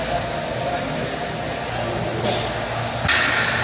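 One sharp metal clank about three seconds in, as the plate-loaded shrug machine's handles and weight plate are let down after the last held rep, with a short ring after it. Steady gym background hum throughout.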